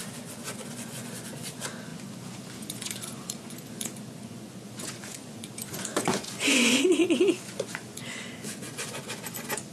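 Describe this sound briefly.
A cat playing inside a cardboard box: light scratching, rustling and ticking of claws and paws on the cardboard.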